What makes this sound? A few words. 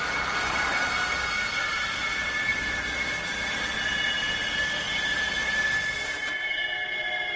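train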